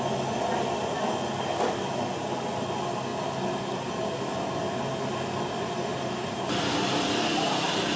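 Steady background noise, heaviest in the low and middle range, with faint voices under it and a single knock about one and a half seconds in; the higher hiss gets louder near the end.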